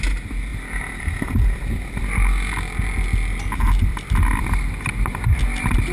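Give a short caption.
Wind rumbling on the microphone, with irregular knocks and bumps from the camera being handled.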